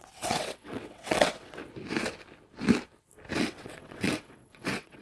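Someone chewing crunchy food close to the microphone: about seven crunches, evenly spaced roughly two-thirds of a second apart.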